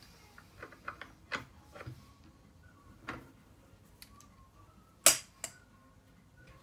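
Irregular metal clinks and knocks as a workpiece is handled in a machine vise on a mini mill, with one sharp, loud clack a little after five seconds.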